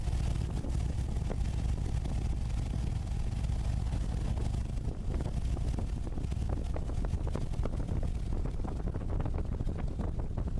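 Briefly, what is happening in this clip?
Motorcycle riding along at steady speed: the engine runs under a loud, constant low rumble of wind buffeting the bike-mounted microphone.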